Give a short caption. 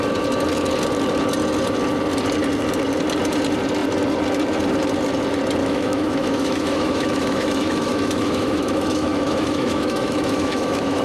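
ELF Systems Pellet Mill 772 running under load, pressing wild artichoke biomass through the die and discharging pellets: a steady, loud mechanical hum with a dense, even rattle of the rollers and drive.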